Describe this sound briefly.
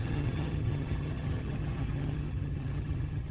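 KTM 1290 Super Adventure S's V-twin engine running while riding at road speed, with steady wind rush over the on-board camera's microphone.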